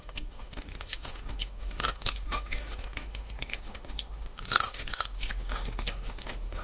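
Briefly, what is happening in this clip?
Crayfish being eaten close to a clip-on microphone: many short, crisp crunches and bites, with chewing and mouth sounds between them.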